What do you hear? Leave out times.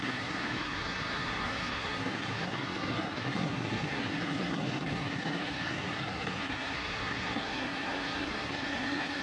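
BMW K1200S inline-four engine pulling steadily under way.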